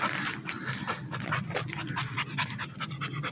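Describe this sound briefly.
Panting close to the microphone, with scattered footsteps and small clicks on rocky ground.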